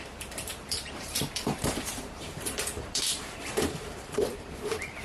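Cardboard box being handled and opened by hand: irregular scrapes, taps and rustles of cardboard and packing tape, with one sharp knock about four seconds in.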